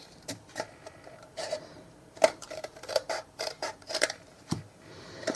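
Cardstock box piece being handled and corrected by hand: scattered light clicks and rustles of stiff paper.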